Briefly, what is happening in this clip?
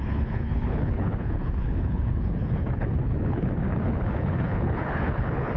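Sport motorcycle engine running under way, heard with heavy wind rush on the microphone; the engine pitch rises and falls a few times as the bike works the bends.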